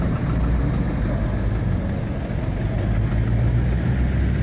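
Road traffic: engines of a small truck, a van and cars idling and moving off at a junction, a steady low rumble that grows a little louder in the second half.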